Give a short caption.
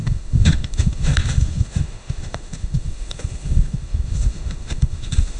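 Handling noise from a phone microphone rubbing and bumping against clothing as the phone is held close to the body: irregular low thumps with scattered sharp clicks.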